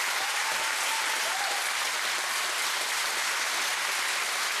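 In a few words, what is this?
audience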